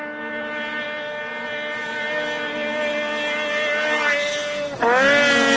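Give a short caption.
Snowmobile engine running at high revs with a steady pitch, slowly growing louder as the sled approaches.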